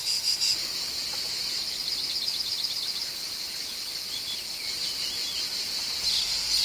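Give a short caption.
Insects shrilling in a loud, fast, evenly pulsing chorus, typical of a summer field.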